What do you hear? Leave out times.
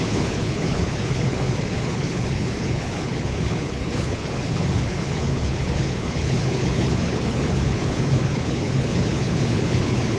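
Rusich articulated metro train heard from inside the car while running between stations: a steady rumble of wheels and running gear on the rails.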